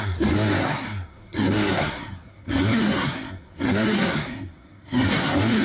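Benelli 502C's 500 cc parallel-twin engine revved at standstill through its twin-tip exhaust: five sharp throttle blips about a second apart, each rising in pitch and dropping back to idle, cracking like firecrackers.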